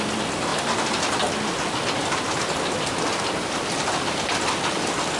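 Several computer keyboards being typed on at once: a dense, continuous patter of key clicks.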